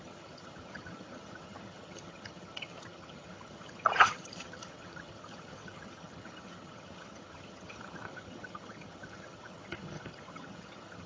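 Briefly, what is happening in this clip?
Shallow stream trickling over rocks, with scattered faint clicks and small splashes.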